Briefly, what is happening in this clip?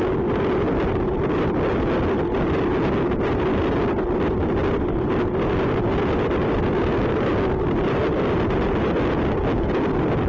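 Loud, steady wind roar on a bike-mounted action camera's microphone while riding at speed, mixed with the rush of the road.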